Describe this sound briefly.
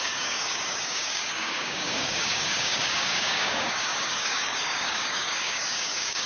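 Twin jet engines of an F/A-18 Hornet-family fighter at full thrust for a steam-catapult launch.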